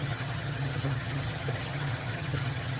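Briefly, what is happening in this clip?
Vertical milling machine running in high speed with a 3/8-inch drill boring out a broken steel stud.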